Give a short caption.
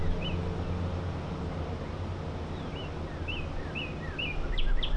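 A bird chirping: a few scattered short chirps.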